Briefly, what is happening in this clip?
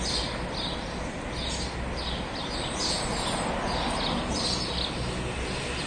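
Birds chirping in many short, high calls scattered throughout, over steady low outdoor background noise that swells a few times.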